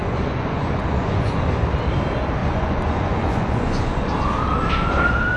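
Street background noise with a steady low traffic rumble. A siren starts about two-thirds of the way through, its wail rising in pitch.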